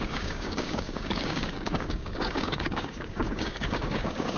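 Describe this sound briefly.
Commencal Meta SX V4 full-suspension mountain bike descending a loose, stony trail at speed: the tyres crunch over gravel and rocks while the chain and frame rattle in a dense, irregular clatter of small knocks.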